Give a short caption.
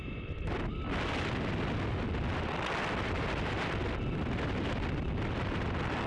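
Air rushing past the falling Stiga sounding rocket, loud, rough buffeting on its onboard microphone.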